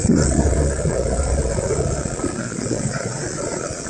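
Low, steady rumble of a vehicle engine running, with a brief voice-like sound about a third of a second in.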